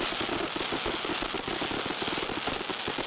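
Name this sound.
fireworks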